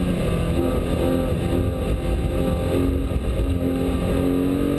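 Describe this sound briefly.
Porsche 997 GT3 RS race car's flat-six engine, heard from inside the cabin under hard acceleration. Its note climbs through the revs and drops sharply at each upshift, several times, over a steady low rumble of road and drivetrain noise.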